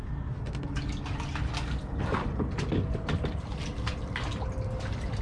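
Water splashing and dripping beside a kayak as a small hooked sheepshead is brought up and scooped with a landing net, with a string of short sharp clicks and knocks, the loudest about three seconds in.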